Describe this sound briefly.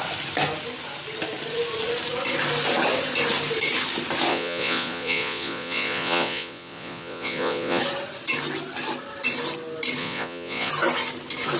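Metal spatula scraping and knocking against a metal kadai in irregular strokes as a thick spiced masala of potatoes and boiled eggs is stirred. Under the strokes the masala sizzles in the oil. This is the kosha stage, the spices being fried down.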